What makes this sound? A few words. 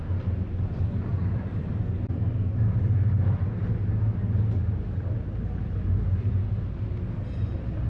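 street ambience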